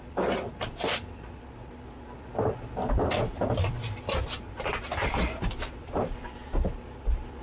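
Scattered light knocks and short rustles of a blanket being handled and people moving about.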